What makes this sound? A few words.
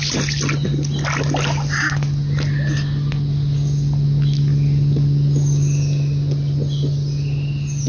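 water splashing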